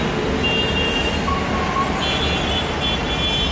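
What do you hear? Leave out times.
Steady traffic noise from the street.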